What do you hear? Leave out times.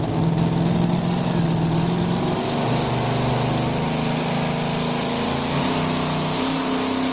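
Supercharged V8 of a super modified 2wd truck puller running at low revs.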